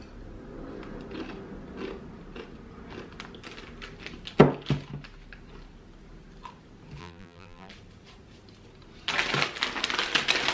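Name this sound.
chip bag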